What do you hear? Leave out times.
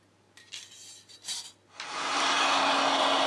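A few light clicks and taps of handling the thin metal shield.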